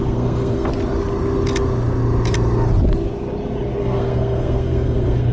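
A car engine idling steadily, with a few sharp clicks in the first half and a thump about three seconds in.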